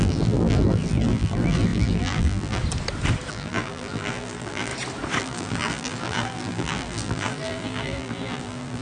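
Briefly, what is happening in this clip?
Hoofbeats of a reining horse being worked, a steady run of short knocks.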